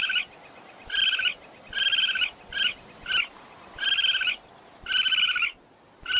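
Raccoon calls: a string of about nine short, high, steady-pitched cries, some clipped and some drawn out, with short gaps between them.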